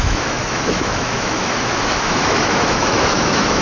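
Choppy sea water washing around a kayak, with wind blowing on the microphone, gusting low in the first moment and then steady.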